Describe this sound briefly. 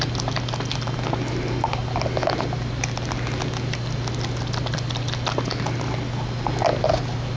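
Three-month-old jackrabbit suckling milk from a feeding bottle: soft, irregular wet smacks and clicks of its mouth working the nipple, coming in small clusters. A steady low hum runs underneath.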